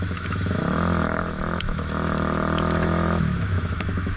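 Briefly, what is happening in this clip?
Motorcycle engine running under way, its revs dipping and climbing again several times as the throttle is eased off and opened.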